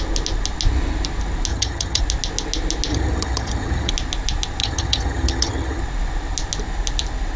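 Quick runs of small plastic button clicks from stepping through a camera's on-screen settings menu, over a steady low rumble.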